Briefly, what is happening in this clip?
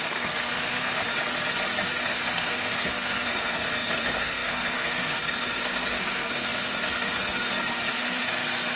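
Tefal Dynamix Cook high-speed cooking blender running steadily, its motor and blades churning a jug of liquid.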